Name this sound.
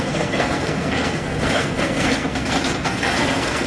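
airport terminal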